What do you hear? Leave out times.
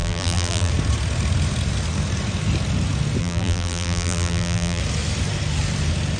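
Farmall tractor's engine running steadily at low speed with an even drone, as the tractor drags a tire through a cone course.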